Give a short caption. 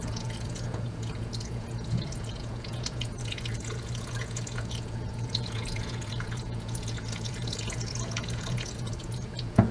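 Water trickling and dripping in a thin stream from the holes in the lid of a small plastic container into a stainless steel sink, as the water is poured off.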